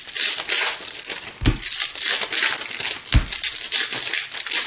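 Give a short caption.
Foil trading-card pack wrappers (2019-20 Panini Prizm) crinkling and tearing as they are handled and opened by hand.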